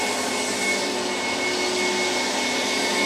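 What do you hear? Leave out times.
Charnwood planer-thicknesser running steadily with its drum dust extractor while a birch plywood offcut is fed through it for thicknessing.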